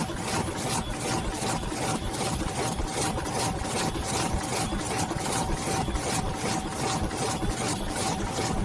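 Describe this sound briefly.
DEBAO 138S high-speed paper cup machine running.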